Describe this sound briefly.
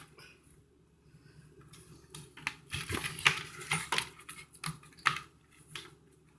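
Thick cardboard pages of a children's board book being flipped and handled: irregular clacks and rustles.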